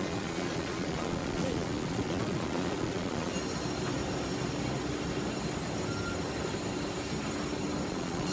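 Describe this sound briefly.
CNC sawmill line running, its motors and powered roller conveyor making a steady mechanical hum.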